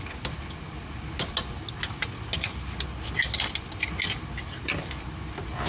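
Light metal clicks and clinks of a Dodge 4.7 V8's valve-train parts as a roller rocker arm is levered into place under the camshaft with a screwdriver, with a louder click near the end as it drops in.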